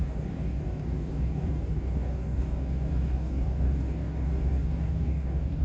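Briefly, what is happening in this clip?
Scania L94UB Wright Solar single-deck bus's diesel engine running, heard from inside the passenger saloon, a steady low drone whose note shifts a couple of times.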